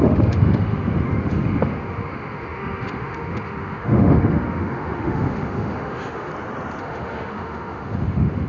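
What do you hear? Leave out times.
Passing road traffic, a low rumble that swells and fades as vehicles go by, with wind buffeting the phone's microphone.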